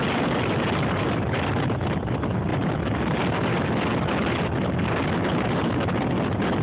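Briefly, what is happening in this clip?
Wind buffeting the microphone over steady road and engine noise from cars travelling side by side at speed.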